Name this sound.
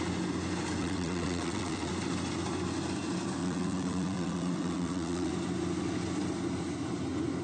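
combine harvester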